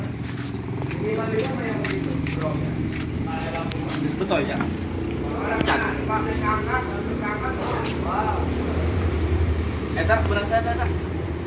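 Several people talking in the background, no words clear, over a steady low hum.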